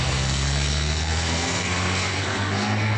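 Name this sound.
car engine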